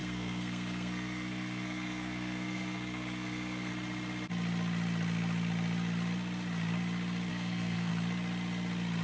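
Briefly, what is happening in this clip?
Farm tractor's diesel engine idling steadily with the front-end loader attached.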